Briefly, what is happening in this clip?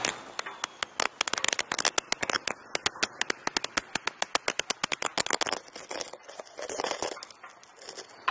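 Wind and road noise from a camera riding along on a moving bicycle.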